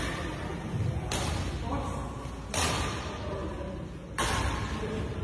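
Badminton rackets striking the shuttlecock in a rally: four sharp hits, about a second and a half apart, each fading quickly.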